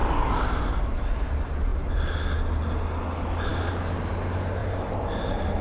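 Wind rumble on the microphone and road noise while riding an electric bike, with three brief high chirps.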